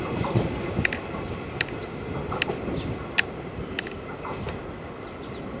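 JR West 115-series electric train pulling away and fading into the distance. A series of sharp clicks comes about every three-quarters of a second.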